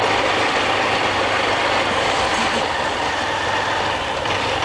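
Small motorcycle engine running steadily as the bike rides along a street, with a low hum under the road noise.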